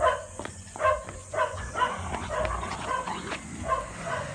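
Small dogs yipping excitedly, short high barks about two a second.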